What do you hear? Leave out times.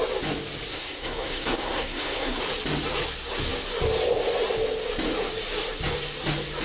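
Graphite crayon drawing on a large sheet of paper on an easel.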